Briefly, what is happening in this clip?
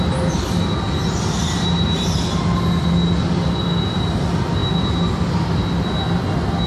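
Moving walkway (travelator) running: a steady mechanical rumble of the moving pallets, with a thin, steady high whine over it.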